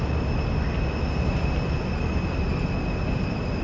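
Road traffic: vehicles driving slowly across a rough, patched road surface, a steady low rumble with a thin steady high-pitched whine above it.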